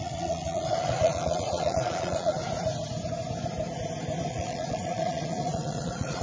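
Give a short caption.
Gluhareff 130 pressure jet engine running steadily on propane: a continuous hooting tone over a rough, fluttering low rumble.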